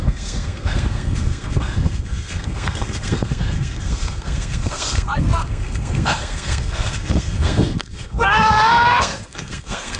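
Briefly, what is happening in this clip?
Low, bumpy rumble of a mountain bike rolling over rough grassy ground, with wind on the microphone.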